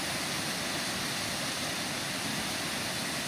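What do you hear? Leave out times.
Water pouring over a small river weir: a steady, even rush.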